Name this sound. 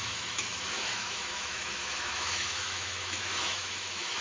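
frying food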